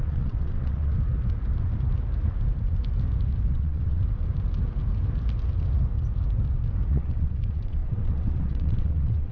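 Wind buffeting the microphone of a camera riding on a moving bicycle, a steady low rumble, with faint scattered ticks and rattles from the bike rolling over the pavement.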